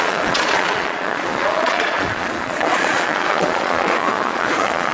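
Ice hockey play: skate blades scraping across the ice, with several sharp clacks of sticks and puck.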